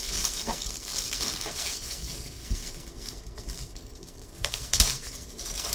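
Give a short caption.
Hands handling trading-card packaging: crinkly rustling of wrapper and plastic in two longer stretches, among scattered taps and clicks on the table.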